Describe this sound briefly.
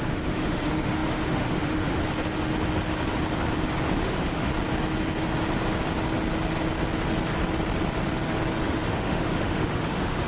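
2005 Yamaha YZF-R6's inline-four engine pulling at a steady freeway cruise.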